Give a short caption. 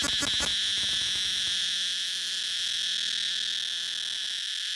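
Cicada calling close up.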